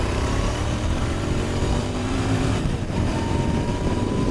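Royal Enfield Interceptor 650's parallel-twin engine accelerating under way, its pitch rising, dipping about halfway through as if at a gear change, then rising again. Wind rumble on the helmet microphone.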